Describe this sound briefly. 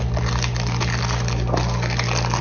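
Clear plastic wrapping crinkling and crackling as it is peeled off a small speaker by hand, in quick irregular crackles.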